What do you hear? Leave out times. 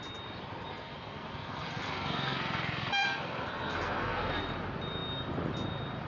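Scooter riding slowly through town traffic: steady engine, tyre and wind noise.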